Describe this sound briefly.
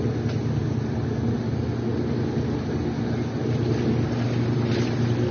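Steady low drone of a large passenger ferry's engines over washing water.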